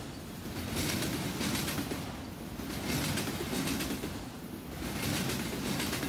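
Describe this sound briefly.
Freight train cars rolling past at speed.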